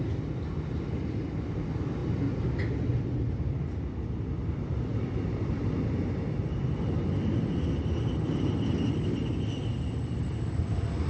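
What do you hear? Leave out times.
Container freight train's loaded flat wagons rolling past close by: a steady rumble of wheels on rail.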